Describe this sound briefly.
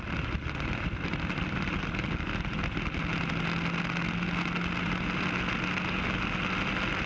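Racing kart engine running at speed on track, heard from an onboard camera.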